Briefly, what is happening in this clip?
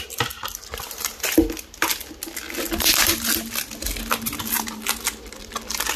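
Plastic shrink wrap on a Blu-ray case being picked at, torn and peeled off: irregular crinkling and crackling with small tearing sounds.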